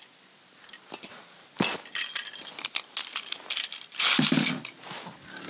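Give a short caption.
Hard plastic Beyblade parts being handled and fitted together: scattered sharp clicks and rattles, with a few louder bursts of rustling and scraping and quiet stretches between.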